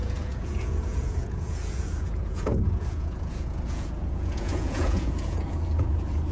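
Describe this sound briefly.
Knocks and thumps of someone moving about inside a camper van's pop-up roof tent and climbing down into the cabin.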